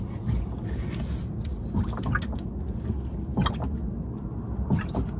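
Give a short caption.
Engine oil draining in a steady stream from a Mercedes W124 E320's oil pan into a plastic drain container.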